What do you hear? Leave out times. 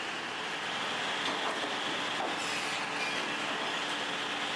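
KMC mechanical chop saw running.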